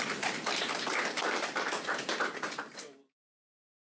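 Audience applauding, a dense patter of hand claps that cuts off suddenly about three seconds in.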